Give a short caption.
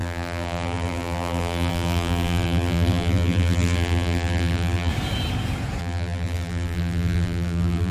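Road traffic passing: a low engine rumble that swells and fades.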